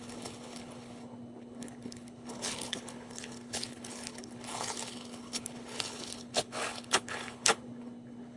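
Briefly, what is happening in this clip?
Hands squeezing and pressing bead-filled slime.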